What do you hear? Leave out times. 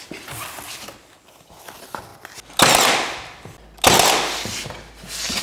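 Milwaukee cordless nailer firing nails into baseboard trim.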